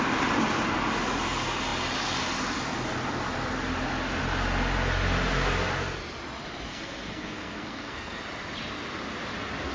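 Street traffic: the noise of a car passing fades away, and a low engine rumble builds before cutting off abruptly about two-thirds of the way through, leaving a quieter, steady street background.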